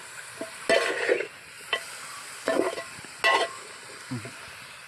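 Metal spoon stirring chicken pieces through masala in a metal pot, scraping the bottom and knocking sharply against the pot three times, over a faint sizzle from the pot on the fire.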